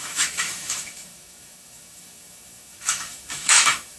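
Plastic spoons being handled: a few faint rustles and clicks in the first second, then two short, louder handling noises near the end.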